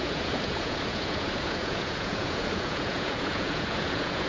種瓜坑溪, 成功里, Puli Township - Stream sound
Stream sound
Binaural recordings
Sony PCM D100+ Soundman OKM II